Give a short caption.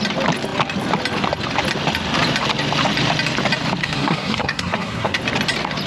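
Hooves of a harnessed horse pulling a carriage, clip-clopping in a quick, steady rhythm on the street.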